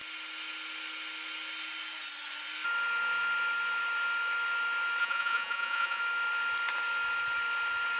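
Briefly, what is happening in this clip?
Light knocks and rubbing of wooden pieces being handled on a table-saw sled.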